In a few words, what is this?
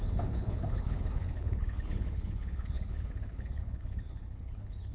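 bird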